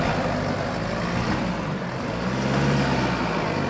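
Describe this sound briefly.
Land Rover Freelander 2's engine pulling at low speed under load up a rutted off-road slope.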